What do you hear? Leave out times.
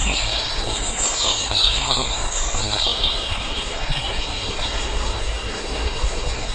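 Songbirds calling in short, high-pitched chirping phrases in three bouts, over the steady rushing of a small stream.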